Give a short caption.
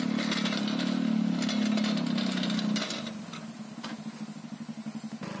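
Small walk-behind tiller engine running steadily under load while its ridger attachment cuts a furrow through soil.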